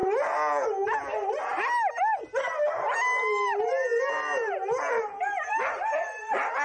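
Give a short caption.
Huskies howling and yowling together in long, wavering, overlapping calls that rise and fall in pitch.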